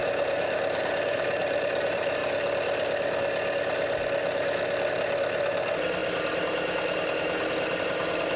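Milling machine with a 20 mm roughing end mill cutting steel: a loud, steady cutting whine with a rough chatter, starting abruptly just after the start and shifting slightly in tone about five and a half seconds in.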